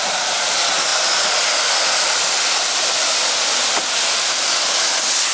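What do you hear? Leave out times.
Steam locomotive letting off steam.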